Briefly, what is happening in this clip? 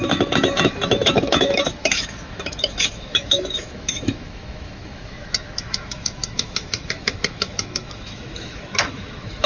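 Steel ladle clinking and scraping against a stainless steel pot as sweet corn is stirred.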